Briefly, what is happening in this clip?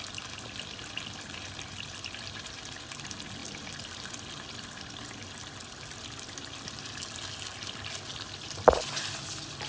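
Thick mutton karahi sizzling quietly in a stainless steel pot.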